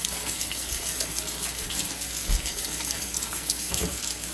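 Kitchen faucet running into a stainless steel sink while hands are washed and rubbed under the stream, a steady splashing with a brief thump about halfway through.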